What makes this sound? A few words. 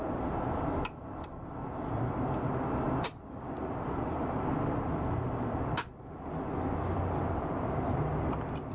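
shotgun mechanism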